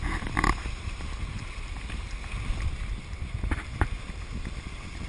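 Skis sliding over packed snow: a soft, steady hiss with a low wind rumble on the microphone, and a faint click about four seconds in.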